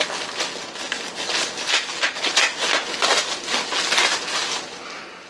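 Plastic bubble wrap crinkling and crackling in irregular bursts as it is handled and unwrapped by hand. It goes quieter shortly before the end.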